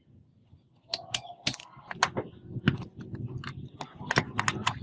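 Small screwdriver turning screws out of a rusty diecast model car's chassis: a quick run of sharp, irregular clicks and scrapes, with a brief pause near the start.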